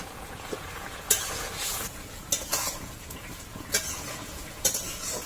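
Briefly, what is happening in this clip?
A long steel spatula stirring and scraping a thick fish curry in a black kadai, with frequent short clinks of metal on the pan over the low sizzle of the simmering curry.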